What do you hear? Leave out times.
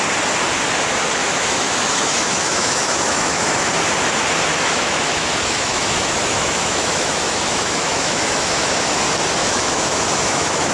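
Sea surf breaking on a sandy beach.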